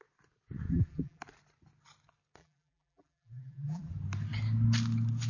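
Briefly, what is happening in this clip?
Rubbing, crunching and clicks of a handheld camera being moved about.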